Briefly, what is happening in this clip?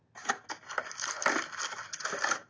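Cardboard hobby box being opened and its shiny foil trading-card packs pulled out and handled: rustling and crinkling in irregular bursts, with sharp clicks and brief lulls.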